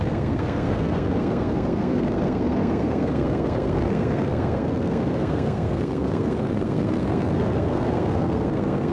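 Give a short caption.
Sport motorcycle cruising at highway speed: heavy wind rushing over the microphone on top of the engine's steady drone.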